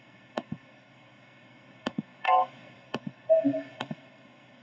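Computer mouse clicks, with two short Mac OS 9 alert sounds previewed through the SheepShaver emulator as they are picked from the Alert Sounds list, about halfway through and a second later. The second steps down from a higher note to a lower one. These alert sounds show the emulated sound output is working.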